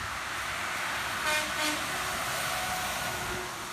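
Peterbilt semi truck's air horn giving two short blasts about half a second apart, over the steady hiss of traffic on a wet highway.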